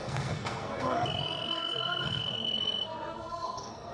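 Basketball knocks and thuds on an indoor court with players calling out, then a loud, steady high-pitched signal tone held for about two seconds, like a game buzzer or long whistle blast.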